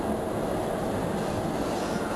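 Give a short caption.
Passenger train carriages of the Vitória–Minas railway (EFVM) running along the track, heard from an open carriage door. There is a steady rumble of steel wheels on rail, with irregular clickety-clack over the rail joints.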